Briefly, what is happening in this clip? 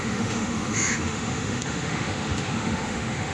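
Outdoor background noise: a steady rushing haze with faint distant voices and a couple of short high chirps.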